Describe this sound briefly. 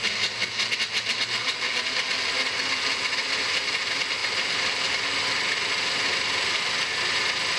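Countertop blender motor running on a low setting, chopping a frozen block of orange juice concentrate in hot water.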